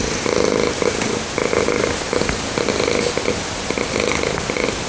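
Domestic cat purring faintly, the purr swelling and easing about once a second with each breath in and out.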